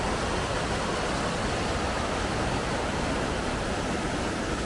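River water pouring over a small stone weir, a steady loud rush of white water.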